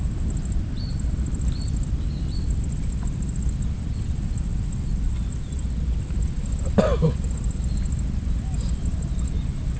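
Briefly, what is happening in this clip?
Insects trilling.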